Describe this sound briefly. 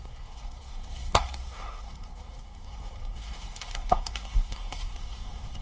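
Sour kimchi and pork shank sizzling as they are stir-fried in a pot, the pork giving off its fat.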